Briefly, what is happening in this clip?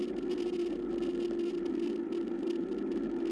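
Mountain bike rolling fast on asphalt, heard through a camera mounted on the bike.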